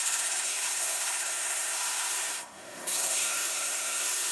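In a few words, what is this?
disc sander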